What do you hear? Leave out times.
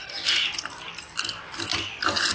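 Irregular clicks, taps and scraping of a steel hand tool against the metal mounting bracket and casing of an old sewing machine motor as it is handled and worked on.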